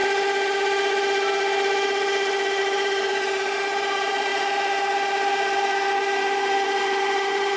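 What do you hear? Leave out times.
Bell & Howell 8 mm film projector running.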